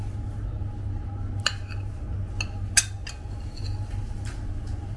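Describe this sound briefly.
Metal spoon clinking against a ceramic plate while scooping fried rice.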